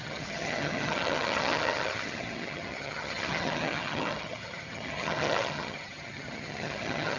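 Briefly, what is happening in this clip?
Small Caspian Sea waves breaking and washing up a beach of fine pebbles and shell grit.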